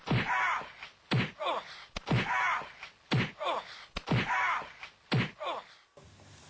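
Six heavy knocks, about one a second, each followed by a short falling ring, with lighter clicks between them; from about five and a half seconds in they give way to a low steady hum.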